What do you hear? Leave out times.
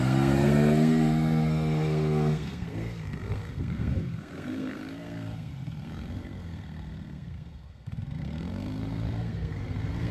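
ATV engines revving hard through mud holes, the engine note climbing and dropping again and again as the quads churn through.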